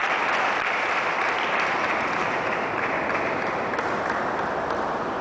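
Spectators applauding between points, the clapping slowly dying away, with a couple of sharp clicks.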